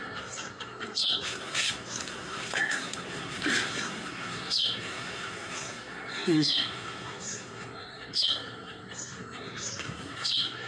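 Young chicken chicks peeping: single high, falling peeps repeating about every one to two seconds.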